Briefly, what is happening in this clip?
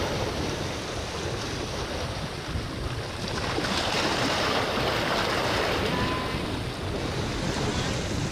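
Sea waves washing and splashing against the rocks of a breakwater, with strong wind buffeting the microphone as a heavy rumble.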